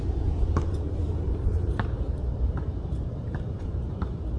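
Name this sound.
pinpointer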